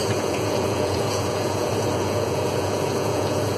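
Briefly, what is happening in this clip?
Steady background hiss and hum, with a few sharp clicks of a plastic serving spoon against a frying pan and plastic bowl as fried fish and vegetables are lifted out.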